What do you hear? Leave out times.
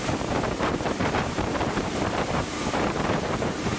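Speedboat under way: a steady engine hum under the rush of water along the hull, with wind buffeting the microphone.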